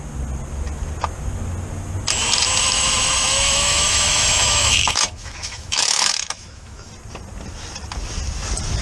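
Cordless power ratchet running on a bolt on the gearbox casing: a steady motor whine of about three seconds, rising slightly in pitch, ending in a sharp click. About a second later comes a louder half-second burst of noise.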